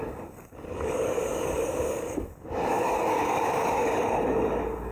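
A woman breathing slowly and deeply while resting in child's pose: three long breaths, the last the longest and loudest.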